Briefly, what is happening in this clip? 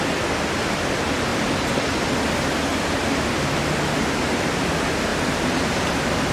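Steady, even hiss of background room noise with no speech, a faint low hum underneath.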